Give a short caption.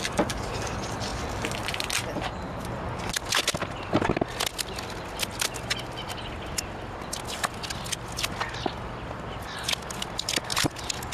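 Old tape being peeled and picked by hand off an engine's aluminium side cover: a run of irregular crackles and sharp tearing clicks.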